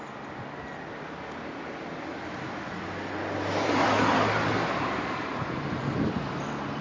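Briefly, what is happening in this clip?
Motor vehicle passing.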